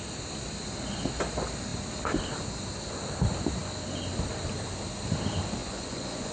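Steady high-pitched chorus of crickets and other night insects, with a softer chirp repeating about once a second and a few scattered faint knocks.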